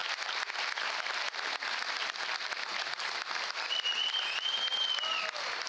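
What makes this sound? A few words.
audience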